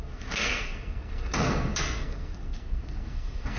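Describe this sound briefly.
Several separate thuds and knocks, about seven, each with a short echoing tail in a bare room.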